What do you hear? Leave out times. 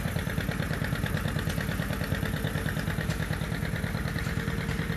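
Vintage tractor engine running steadily with a fast, even beat.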